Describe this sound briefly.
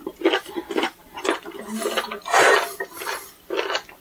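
A person chewing and biting whole, unsliced abalone.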